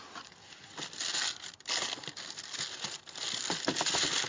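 Shoebox tissue paper crinkling and rustling as it is pulled back from a new pair of Nike Vapormax sneakers, louder from about a second in.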